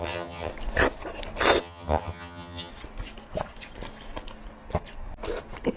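Close-miked eating: a person biting and chewing soft, soup-soaked oden fish cakes, with many wet smacking clicks and short noisy mouth sounds.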